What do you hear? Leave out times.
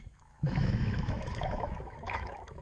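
A diver breathing underwater through a regulator: a short hissing inhalation.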